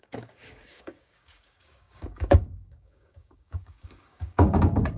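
Plastic knocks and scraping as a whole-house water filter cartridge is slid into its blue plastic housing and the housing is pushed up against the filter head. There is a louder thump about two and a half seconds in and a longer stretch of rubbing and knocking near the end.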